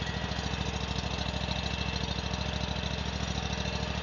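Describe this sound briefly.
SCAG zero-turn mower engine being jump-started.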